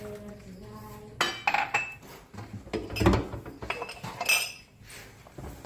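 Kitchenware clattering as a pan, mug and basin are handled: a run of sharp knocks and clinks from about a second and a half to four and a half seconds in, the loudest near the middle, with one short ring.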